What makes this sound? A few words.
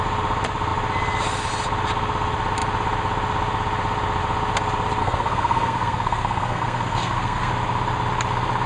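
cordless drill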